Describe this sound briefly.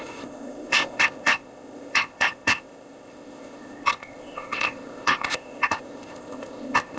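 Coleman 533 dual-fuel camp stove burner hissing steadily.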